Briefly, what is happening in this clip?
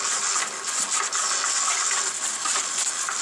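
Undercover Mouse motorized cat toy running on its slow setting: a faint steady whir with irregular scratchy rustles and ticks as its wand moves about under the fabric cover.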